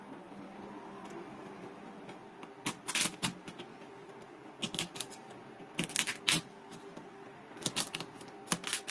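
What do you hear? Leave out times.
A kitchen knife cracking and splitting cooked crab leg shells on a plastic cutting board.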